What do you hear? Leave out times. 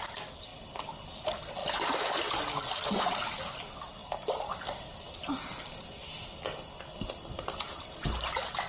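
Water splashing as a person wades and scoops at the surface with her hands: about five separate splashes, with quieter water sounds between.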